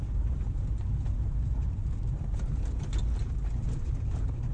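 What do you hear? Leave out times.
A car's engine and tyres drone steadily, heard from inside the cabin as it drives along a gravel track, with a few scattered knocks and rattles.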